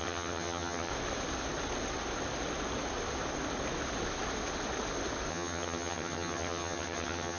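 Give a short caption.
Steady outdoor background hiss with a thin, constant high-pitched tone over it, unchanging throughout and with no distinct events.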